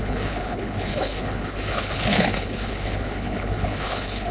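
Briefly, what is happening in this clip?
A blade scraping and slitting the packing tape along the seams of a polystyrene foam box, in short irregular rasping strokes with a few small clicks.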